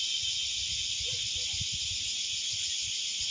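A steady, high-pitched insect chorus: an unbroken, even hiss.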